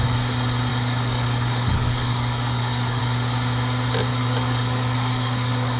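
Seagate Barracuda 7200.10 ST3250310AS 3.5-inch hard drive spinning with a steady hum, with a few faint ticks from its heads seeking.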